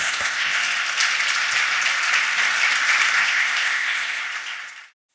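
Audience applauding, a dense crackle of many hands clapping, cut off abruptly about four and a half seconds in.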